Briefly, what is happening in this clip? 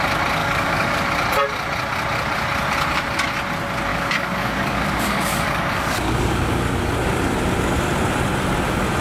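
Heavy truck diesel engines running.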